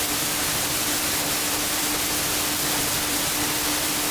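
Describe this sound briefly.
Steady loud hiss of a mechanized pipeline welding arc from a LoneStar bug-and-band orbital welder laying a weld around a large steel gas pipe joint.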